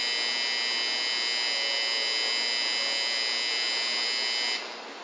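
Shinkansen platform departure buzzer sounding one steady, continuous tone for about five seconds, then cutting off suddenly. It signals that the train's doors are closing for departure.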